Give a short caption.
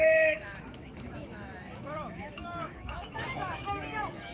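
Spectators' voices talking and calling out on a football sideline.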